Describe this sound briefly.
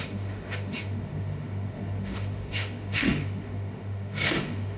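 Kitchen knife cutting through a watermelon, a scatter of short crisp cracks as the blade splits the rind and flesh.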